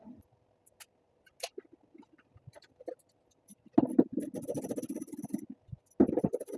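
A few light clicks, then two spells of scraping and rattling in the second half, each about a second and a half long: hand tools and fingers working the screws of a plastic wheel well liner loose.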